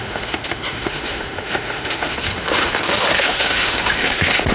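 Bicycle ride picked up by a camera swinging from the rider's neck: jostling noise with scattered clicks and rattles, busier from about halfway through, with a few sharp knocks near the end.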